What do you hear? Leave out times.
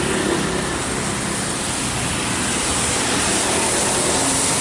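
Large buses and a Hino truck driving past on a wet road, engines running and tyres hissing on the wet surface.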